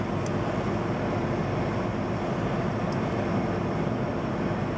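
In-cabin noise of a VW Lupo 3L cruising steadily at about 100 km/h. Wind and road noise mix with a low, even drone from its 1.2 TDI three-cylinder turbodiesel at about 2,000 rpm. The free-flow exhaust has no mufflers but stays quiet at this speed, because the turbo acts as the muffler.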